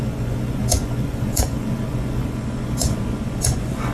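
Four sharp computer mouse clicks, in two pairs about two seconds apart, as a chess piece is picked and placed on an online board.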